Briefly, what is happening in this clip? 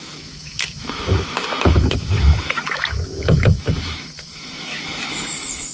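Knocks and clicks from a kayak: a couple of sharp clicks and several dull hollow bumps against the hull, over faint water and outdoor background.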